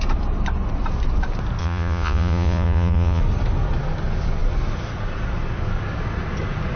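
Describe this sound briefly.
Vehicle driving down the road with an open window: steady road and wind noise over a low engine hum.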